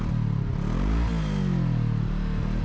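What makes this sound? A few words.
engine exhaust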